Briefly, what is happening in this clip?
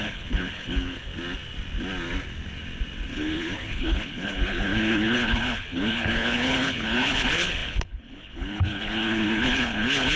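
Off-road dirt bike engine revving up and down over and over as it is ridden hard along a rough trail, with clattering knocks from the bike over the ground.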